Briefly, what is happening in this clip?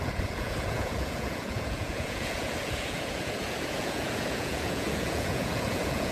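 Surf breaking and washing up a stony beach.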